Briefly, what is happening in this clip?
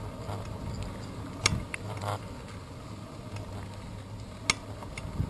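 Bicycle riding along, heard from a handlebar-mounted camera: the freewheel ticks as it coasts, with sharp clicks and rattles from bumps in the road.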